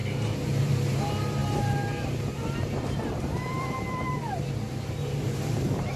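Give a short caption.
Water taxi's motor running steadily under way, a low drone with the rush of water and wind over it; voices call out briefly over it.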